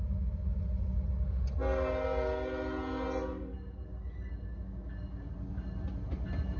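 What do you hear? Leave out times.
CSX freight train's diesel locomotives passing close by with a steady low engine rumble, the lead locomotive's air horn sounding four blasts, the third shortest and the last the longest.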